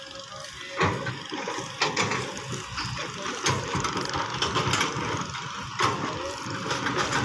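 Kobelco hydraulic crawler excavator's diesel engine running steadily while the bucket digs through soil and tree roots, with sharp cracks and knocks a few times, about a second in, two seconds in and again around six seconds.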